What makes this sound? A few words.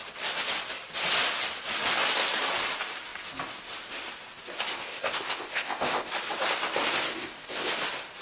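bubble wrap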